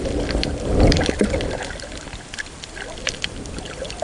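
Water swirling against an underwater camera, with a low rumbling swell about a second in and a sharp loud knock just after it. Faint scattered clicks crackle throughout.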